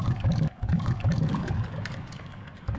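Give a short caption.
Underwater sound from a GoPro in its housing on a sinking and swaying tenya fishing rig.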